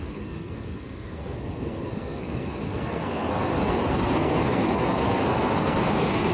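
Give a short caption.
Small ocean waves breaking at the shoreline and washing up a sandy beach.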